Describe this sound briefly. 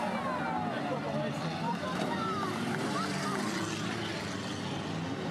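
Several banger-racing cars' engines revving as the cars shove against each other in a pile-up, over a steady din of crowd voices.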